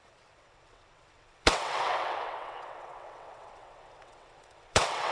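Two pistol shots about three seconds apart, each followed by a long echo that fades away over a couple of seconds.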